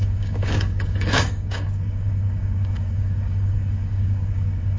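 Pickup truck engine idling with a steady low rumble, and a short clatter about one and a half seconds in.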